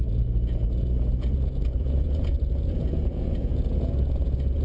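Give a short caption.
Land Rover Discovery 1's 300Tdi four-cylinder turbo-diesel running at low revs, heard from inside the cabin as the vehicle crawls over a rough dirt track. Scattered knocks and rattles come from the body and suspension over bumps.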